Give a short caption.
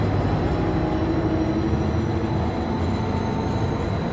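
Greater Anglia Class 755 bi-mode train running close by, with engine and running noise and pitch lines rising slowly as it gathers speed.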